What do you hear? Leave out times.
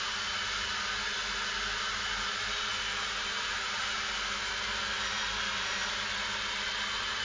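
E88 Pro mini quadcopter's four small motors and propellers whirring steadily while it hovers and drifts a little above the floor, with a high whine over an even rushing noise.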